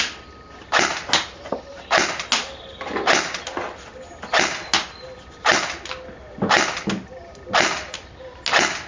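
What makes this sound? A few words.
airsoft rifle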